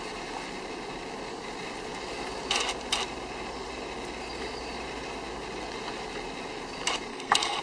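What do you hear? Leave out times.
Fingers pressing and rubbing the Kia Sportage R's steering-wheel control buttons.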